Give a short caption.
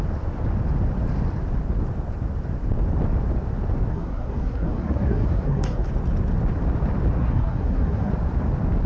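Wind buffeting the microphone.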